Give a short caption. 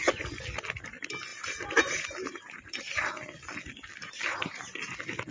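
Semolina being stirred into boiling ghee, sugar and mango liquid in an aluminium pan: irregular bubbling and spluttering with ladle strokes against the pan.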